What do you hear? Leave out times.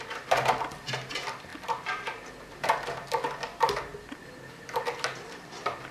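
A cat's claws scratching and gripping a sisal-rope scratching post as it stands up against it and climbs.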